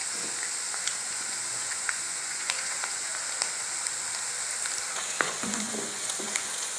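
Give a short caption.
Chopped garlic sizzling in hot oil in a kadai: a steady high hiss, with scattered taps and scrapes from a wooden spatula stirring against the pan.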